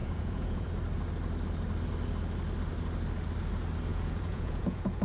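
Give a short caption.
Kubota tractor's diesel engine running steadily.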